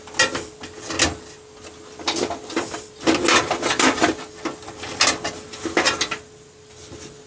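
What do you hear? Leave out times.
Handling noise from cables being routed and plugged into a desktop computer case.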